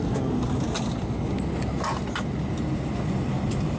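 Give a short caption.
Steady low rumble of cabin ambience inside an Airbus A320 parked at the gate during boarding, typical of the air-conditioning airflow, with a few short clicks and knocks from the cabin.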